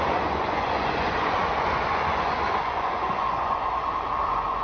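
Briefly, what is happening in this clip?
A diesel locomotive's multi-tone horn sounds a long blast.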